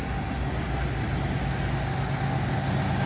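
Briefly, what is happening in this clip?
Union Pacific freight train rolling past: the steady rumble and clickety-clack of freight-car wheels on the rails.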